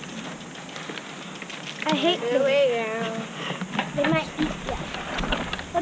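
Unintelligible high-pitched children's voices talking and calling out from about one and a half seconds in, over a steady low hiss, with a few light clicks.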